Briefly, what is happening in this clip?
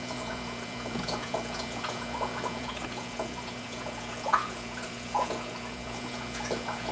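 Aquarium water trickling, with irregular small drips and splashes over a steady hum.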